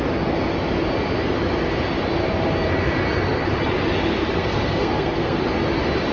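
Jet airliner's engines running as it taxis: a steady rumble with a faint high whine.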